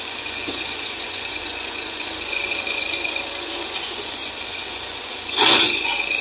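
Massey Ferguson tractor engines running as they power tractor-mounted excavators digging soil, with a steady high-pitched whine over the engine sound. A brief loud noise cuts in about five and a half seconds in.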